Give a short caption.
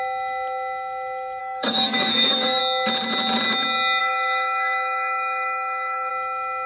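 Telephone-bell ringtone.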